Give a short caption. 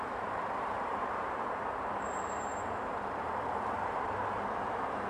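Boeing 787-9 Dreamliner's jet engines heard from afar as the airliner climbs after takeoff.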